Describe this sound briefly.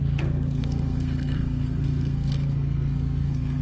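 Steady drone of the generator and 110-volt pumps running a homemade maple-sap reverse osmosis system.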